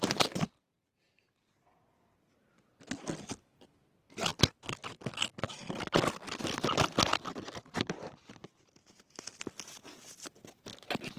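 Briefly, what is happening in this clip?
Close crackling and rustling handling noise, as of something crinkled or scratched right at the microphone. It comes in irregular bursts.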